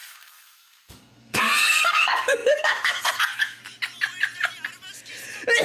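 A person laughing hard in rapid bursts, starting suddenly about one and a half seconds in after a near-quiet start.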